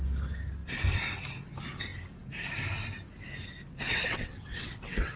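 Heavy, gasping breaths of a man exerting himself through a long set of burpees, with a single thump about four and a half seconds in.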